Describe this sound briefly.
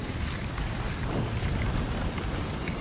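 Wind buffeting the microphone, a loud, steady, rough rushing that rises and falls a little in strength.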